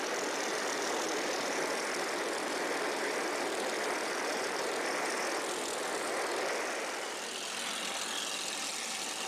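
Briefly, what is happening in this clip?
Light aircraft's piston engine and rushing air heard from inside the cockpit in flight, a loud steady drone.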